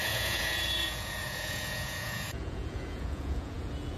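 Electric rotary polisher whirring with a steady high whine as its pad buffs a car headlight. It cuts off about two and a half seconds in, leaving a quieter low rumble.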